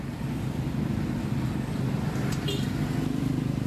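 Small SkyGo motorcycle engine running at a steady idle, growing a little louder about half a second in.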